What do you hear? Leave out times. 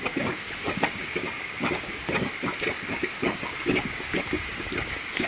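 Hot-spring mudpot bubbling: thick mud popping and plopping in quick, irregular blips.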